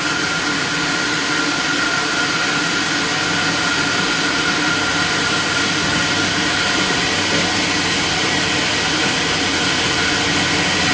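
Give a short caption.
2-6-0 steam locomotive No 9351 drifting slowly into a station with a steady hiss of steam, growing gradually louder as it approaches.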